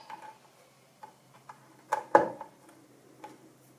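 Scattered light clicks and taps of a cable connector being handled and plugged in inside a metal server case, the rear fan's lead going onto its motherboard header; the loudest knock comes just past two seconds in.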